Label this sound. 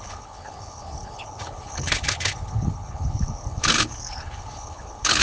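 camera shutter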